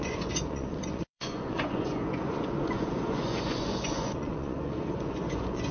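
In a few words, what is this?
ambient noise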